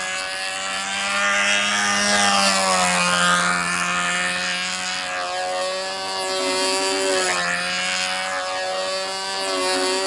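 Control-line stunt model airplane's engine and propeller running steadily in flight, a buzz that drifts up and down in pitch and loudness as the plane circles the pilot, loudest about two and a half seconds in.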